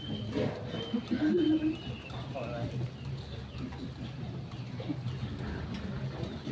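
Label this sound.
bird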